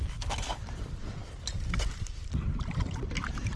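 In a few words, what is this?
ratchet strap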